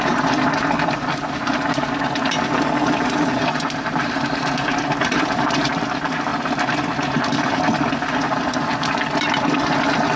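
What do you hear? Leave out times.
Mushroom curry simmering steadily in a blackened pot over a wood fire while being stirred with a metal spoon, with scattered sharp clicks throughout.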